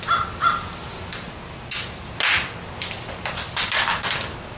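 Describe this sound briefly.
Green masking tape being pulled off its roll and torn into strips: a series of short, rasping rips, irregularly spaced.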